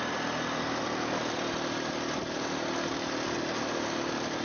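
ATV engine running steadily while under way on a trail, over a steady hiss; it cuts off suddenly near the end.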